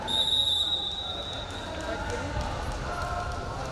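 A referee's whistle blown once, a steady high tone lasting about a second, over the low rumble of a large hall with faint voices.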